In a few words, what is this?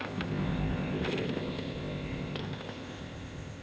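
vehicle engine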